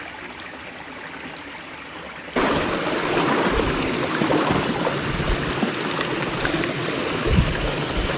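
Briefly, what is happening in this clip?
Small stream running and splashing over low rock ledges: an even rush of water with no other sound.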